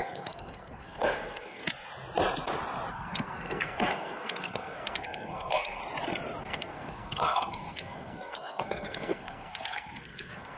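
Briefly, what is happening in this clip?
Wood being chopped.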